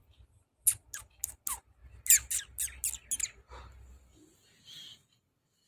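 Bird chirping: a quick run of short, sharp chirps, each sliding steeply down in pitch, four and then five in a row, about a half to three and a half seconds in.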